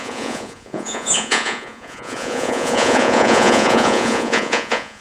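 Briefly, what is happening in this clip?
A Toro walk-behind lawn mower pushed across a concrete floor.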